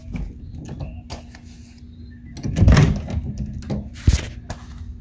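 A series of knocks and thumps from a door, the loudest about three seconds in and another a little after four seconds, over a faint steady hum.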